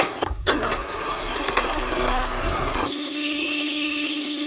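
Metal lathe turning a small brass part while a cutting tool breaks its edges, with scraping and clicking. About three seconds in it cuts abruptly to a steady high hiss with a constant whine: the parting-off cut, sped up.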